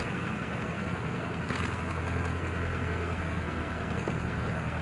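Safari jeep engine idling steadily with a low hum, with a brief rustle near the start and another about two seconds in.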